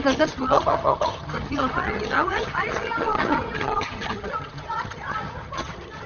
Broadwalk at Czerwionka-Leszczyny, Polska - (59) BI Kids playing with snow
Binaural recording of kids playing with snow on their way to church.
Sony PCM-D100, Soundman OKM